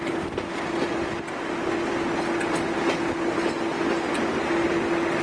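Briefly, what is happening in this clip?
British Rail Class 37 diesel locomotive's English Electric V12 engine working hard, heard from the cab window as it pulls away.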